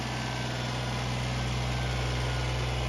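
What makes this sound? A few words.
tractor engine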